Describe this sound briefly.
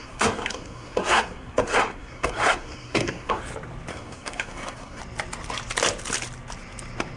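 Trading-card packaging being torn open and crinkled by hand.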